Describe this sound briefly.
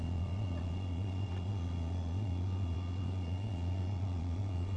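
Airliner engines at takeoff power heard from inside the cabin: a loud, steady drone with a deep hum during the takeoff roll and climb.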